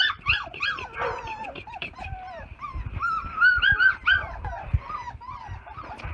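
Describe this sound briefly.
Young puppies whining and yelping.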